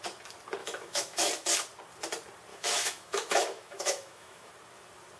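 A knife cutting the tape seals and prying at the hard clear plastic display case of a GoPro camera package: a run of short scraping, crackling rasps that stops about four seconds in.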